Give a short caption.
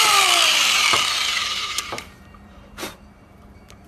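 Corded 4-amp mini circular saw with a 4-1/2 inch carbide-tipped blade running through a cut in a board: a steady high whine whose pitch sags slightly under the load of the cut.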